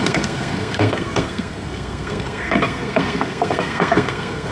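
Steel ladle stirring a stainless steel pot of boiling water and crushed whole moong, clinking sharply against the pot several times.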